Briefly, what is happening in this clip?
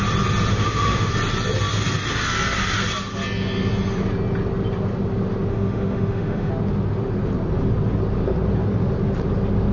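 Twin Cummins diesel engines of a Meridian 441 with Zeus pod drives running at low speed while backing stern-in to a dock, a steady low hum.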